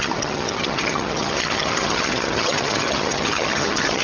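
River rapids rushing, with many small splashes of water against an inflatable river tube.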